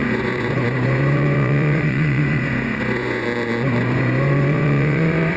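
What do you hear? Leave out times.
A Formula 2 single-seater's 250 hp Renault engine, heard onboard at speed, its revs climbing repeatedly through the gears and dropping at each shift and under braking.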